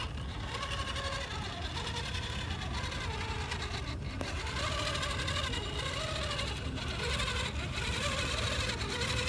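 Redcat Gen8 Axe RC rock crawler's electric motor and geared drivetrain whining under load as it climbs steep rock, the pitch wavering up and down with the throttle.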